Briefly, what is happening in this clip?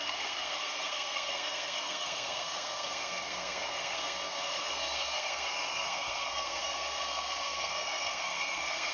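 Homemade filament extruder's drive motor running steadily while extruding filament: a constant machine hum with steady whining tones and no change in speed.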